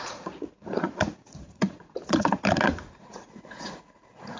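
Hard SweeTarts tangy candy being crunched and chewed in the mouth: a few sharp cracks, then a louder spell of crunching a little past halfway.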